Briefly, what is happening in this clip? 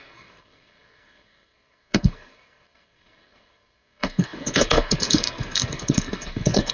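Typing on a computer keyboard: two runs of rapid keystrokes with a few single key or mouse clicks scattered between them.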